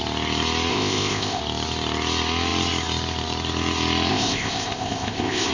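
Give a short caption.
Backpack brush cutter's small petrol engine running steadily at cutting speed, its pitch wavering slightly as the circular blade cuts through tall grass.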